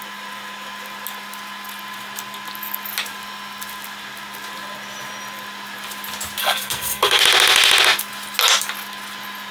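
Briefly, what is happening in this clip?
Workbench handling noises: scattered clicks, taps and knocks of a stick, tools and wood on the bench.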